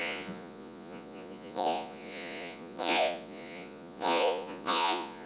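Four short, sharp coughs from a person, starting about one and a half seconds in and roughly a second apart, the last two closer together.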